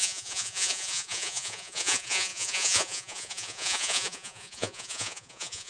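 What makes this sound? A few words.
plastic sleeve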